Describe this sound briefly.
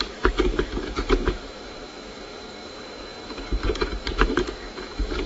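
Computer keyboard being typed on in short bursts of keystrokes.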